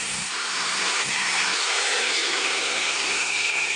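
Small angle grinder's motor whirring faintly at speed, then winding down with a falling whine after it is switched off.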